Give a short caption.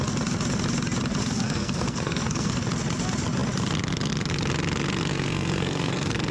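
Predator 212 single-cylinder kart engine running at a steady, moderate speed with no revving, the kart rolling at caution pace on the dirt track.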